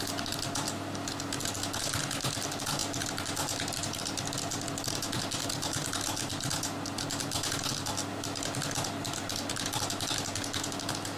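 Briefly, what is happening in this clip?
Typing on a computer keyboard: a fast, irregular run of key clicks.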